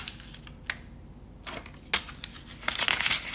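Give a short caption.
A folded paper instruction sheet rustling and crinkling as it is unfolded and handled by hand, in three bursts separated by brief quiet pauses.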